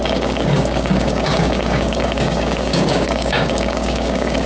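Pot of soy mince stew with potato and carrot sizzling and bubbling on the stove, its liquid cooked down, with a few light clicks through it.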